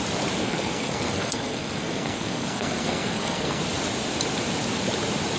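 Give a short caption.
Steady rushing of a mountain stream, with scattered sharp clicks and taps at irregular intervals.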